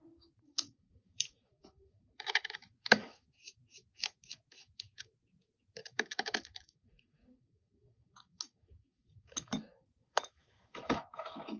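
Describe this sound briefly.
Scattered small clicks and light metallic ticks, single and in short clusters, from repair tools and tiny screws: a tri-point (Y-tip) screwdriver taking screws out of a metal shield inside an opened iPhone XS Max.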